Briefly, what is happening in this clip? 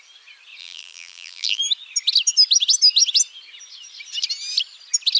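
European goldfinch singing.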